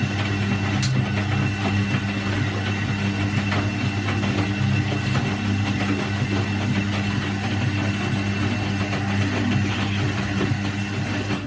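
Hoover Electron A3254 front-loading washing machine running its wash tumble on a 60 °C cotton cycle: a steady motor hum as the drum turns the wet laundry. The hum drops away just before the end.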